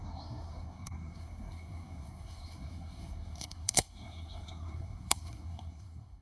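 Aluminium drink can's pull tab cracked open: a sharp pop about three and a half seconds in, followed a second or so later by a lighter click of the tab.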